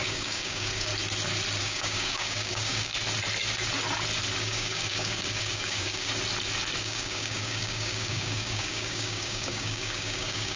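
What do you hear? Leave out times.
Sliced onions sizzling and crackling in hot oil in a pot, freshly added to the pan.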